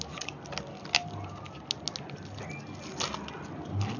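Plastic wafer wrapper crinkling faintly in the hands as the pack is opened: a few scattered crackles, the sharpest a little over a second in.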